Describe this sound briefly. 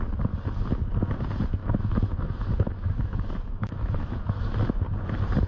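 Wind rushing over an action camera's microphone during a downhill ski run, with the hiss and scrape of skis on snow.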